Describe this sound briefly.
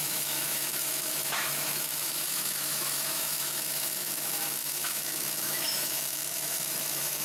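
MIG welding arc sizzling steadily, with a few sharp crackles over a low steady hum.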